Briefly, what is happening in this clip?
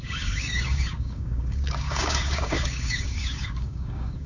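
Spinning reel cranked in short bursts with pauses, a stop-and-go lure retrieve, over a steady low rumble of wind on the microphone. Two sharp clicks come before the cranking sets in.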